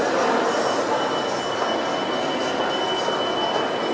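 Steady hubbub of a busy indoor shopping mall concourse, a dense wash of background noise with faint ticks, and a thin, steady high-pitched tone running through most of it.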